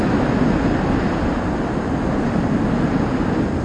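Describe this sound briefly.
Airflow buffeting the camera microphone during paraglider flight, a steady low rush.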